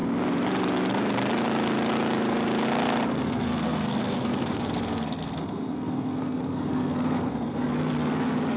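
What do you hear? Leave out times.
Vintage modified dirt-track race car's engine running, heard from inside the cockpit.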